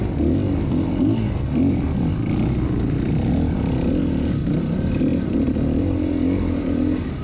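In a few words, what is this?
motorcycle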